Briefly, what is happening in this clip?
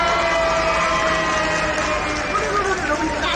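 Several voices at once, holding long, overlapping notes that glide up and down in pitch.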